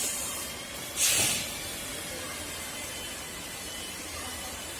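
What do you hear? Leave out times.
Compressed-air hiss from a gummy candy depositor's pneumatic cylinder and valves.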